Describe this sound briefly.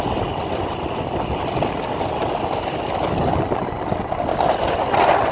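Two Turnigy SK3 brushless motors whining through their belt drives as the electric Ripstik accelerates.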